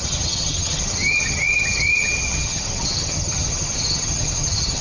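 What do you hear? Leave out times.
Daytime insect chorus.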